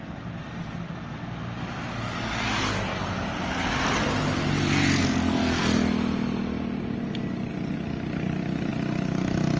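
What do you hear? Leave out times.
Motor vehicles driving past on a street.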